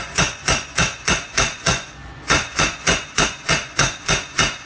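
A hammer pounding a double ferrule flat on a 3/64-inch snare cable laid across a bench vise's jaws, crimping it. The blows are sharp and steady, about three a second, with a short pause about two seconds in.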